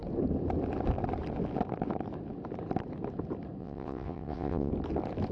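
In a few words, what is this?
wind and rain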